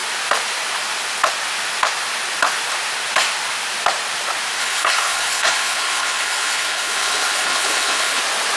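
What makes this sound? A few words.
wood chopping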